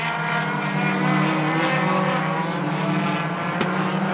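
Four-cylinder Lightning 4 short-track race cars circulating the oval, their engines running in a steady drone of several overlapping engine notes. A faint click comes near the end.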